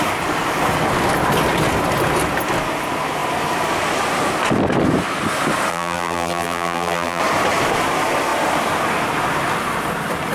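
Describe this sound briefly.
Car driving slowly on town streets, heard from inside the cabin: a steady mix of engine and tyre noise with a few short knocks.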